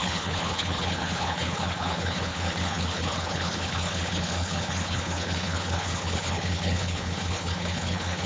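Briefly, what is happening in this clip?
Kubota R1-551 combine harvester running steadily as it cuts and threshes rice: a loud, even engine drone with a fast pulse to it.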